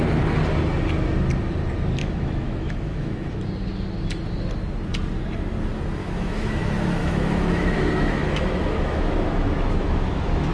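Motor-vehicle traffic: a low engine rumble that eases off and then builds again. Occasional light clicks, like cutlery on a dish, sound over it.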